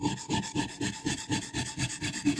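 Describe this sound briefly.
Sharpening stone stroked quickly back and forth along a scissor blade's edge.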